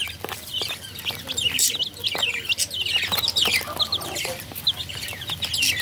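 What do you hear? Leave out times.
A brood of baby chicks peeping almost without pause: many short, high chirps that each slide downward, with a few lower calls mixed in. Scattered sharp clicks and a low steady hum sit underneath.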